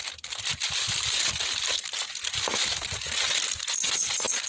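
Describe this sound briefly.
Plastic bag crinkling and cardboard box rustling as a new CV axle is unpacked, with small knocks of the part against the packaging.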